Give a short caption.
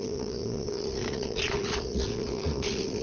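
Pages of a photo book being handled and turned, a few soft paper rustles and brushes, over a faint steady hum.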